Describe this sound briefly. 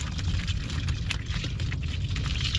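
Light scattered clicking and rattling of a bamboo chai fish trap's slats and string as it is handled and tied by hand, over a steady low rumble.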